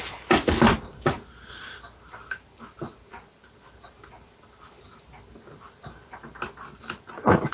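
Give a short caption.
Sparse small metallic clicks and taps of a screwdriver and loose brass parts against the plates of a Hermle 1161 clock movement as set screws are worked loose.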